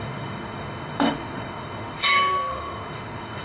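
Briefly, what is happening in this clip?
Vegetable peeler scraping ribbons off a raw carrot over a stainless steel bowl.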